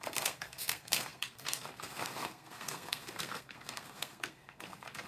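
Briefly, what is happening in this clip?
A Doritos chip bag being pulled open and handled, its crinkly foil-lined plastic crackling and rustling in many short, irregular crackles.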